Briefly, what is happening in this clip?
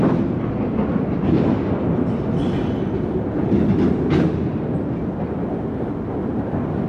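Freight train cars rolling on curved track.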